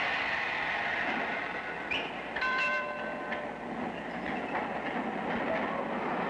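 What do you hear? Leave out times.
Streetcars running on street-railway track.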